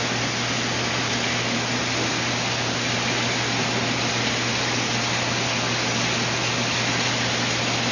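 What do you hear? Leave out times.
Aquarium pumps and water flow running steadily: a rushing hiss over a constant low electrical hum.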